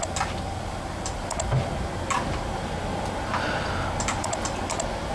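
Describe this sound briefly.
Clicks of a computer mouse and keyboard at a desk: sharp single and quick paired clicks at irregular intervals, over faint steady room hiss.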